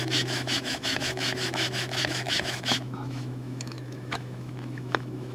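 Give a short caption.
Bow drill in use: a wooden spindle spun fast back and forth by a double-rope bow, grinding in the notch of a wooden hearth board in an even rhythmic rasp. The friction is working up smoke toward an ember.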